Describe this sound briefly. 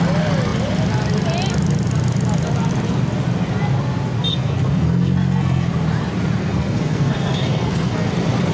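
Street traffic of motor scooters and motorcycles passing close by, a steady engine noise, mixed with the chatter of a crowd of people.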